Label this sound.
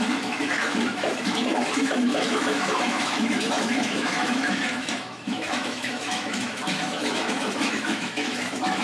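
water pouring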